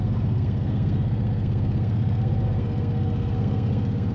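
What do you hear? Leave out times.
Small boat's engine running steadily while under way.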